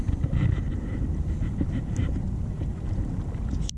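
Wind buffeting the microphone as a steady low rumble, with a few faint rustles and ticks on top and a brief sharp click near the end.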